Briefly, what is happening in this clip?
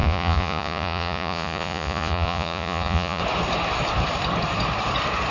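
Miniature railway train with two locomotives double-heading, running at a distance.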